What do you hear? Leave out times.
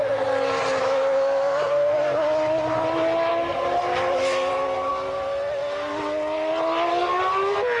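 Williams FW16 Formula One car's Renault V10 engine running at speed.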